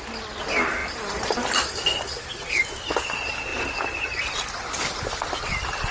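A high, pulsing trill, slightly falling in pitch, repeats about every three seconds over quiet farmyard ambience, with a few short chirps and light clicks in between.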